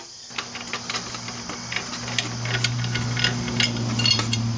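Wrench and bolts clinking and ticking on the aluminium foot-peg bracket as it is unbolted, with a steady low hum underneath that grows louder.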